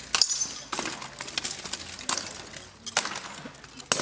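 Swords and shields clashing in a staged medieval fight: a run of sharp metallic and wooden strikes at irregular intervals, about one a second.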